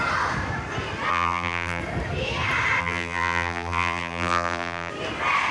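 A group of boys shouting a team cheer together, in loud repeated shouts about once a second.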